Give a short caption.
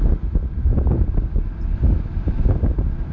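Komatsu PC220 LC excavator's diesel engine running steadily at close range, a constant deep rumble with a steady engine tone.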